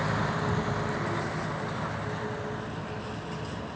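Mercedes-Benz grain truck and trailer driving away, its diesel engine and tyres fading steadily as it moves off.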